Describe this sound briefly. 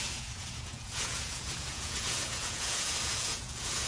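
Rustling and shuffling of a quilted fabric cargo liner and its plastic packaging being handled and unfolded.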